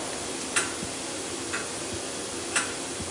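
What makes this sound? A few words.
breathing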